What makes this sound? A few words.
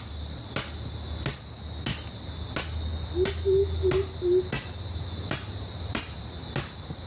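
machete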